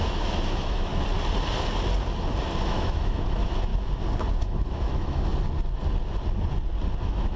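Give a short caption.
Steady car cabin noise while driving in heavy rain: a low road-and-engine rumble under an even wash of rain on the windscreen and wet tyres.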